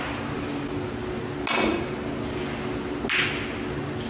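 Snooker shot: a sharp click as the cue strikes the cue ball about one and a half seconds in, then a second, quieter click about a second and a half later as the balls collide, over a quiet arena hum.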